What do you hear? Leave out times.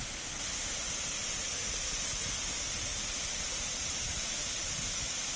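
Steady rushing of a waterfall and the stream spilling over the rocks at its lip. Wind buffets the microphone with uneven low rumbles throughout.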